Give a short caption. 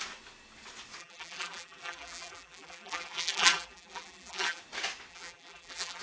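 Pot of budae-jjigae on a gas burner coming up to the boil, giving irregular faint pops and crackles as it starts to bubble.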